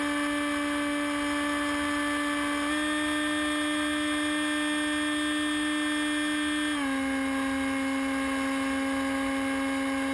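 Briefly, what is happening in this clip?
Hawk Sky RC plane's electric motor and propeller whining steadily as heard from a camera on the plane.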